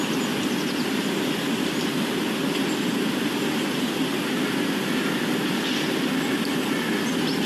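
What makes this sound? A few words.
ambient soundscape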